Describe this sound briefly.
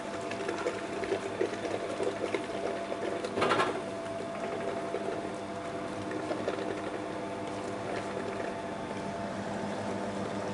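Electric industrial coconut-milk and fruit press running steadily with a motor hum while it presses freshly grated coconut into coconut milk. A few brief knocks come now and then.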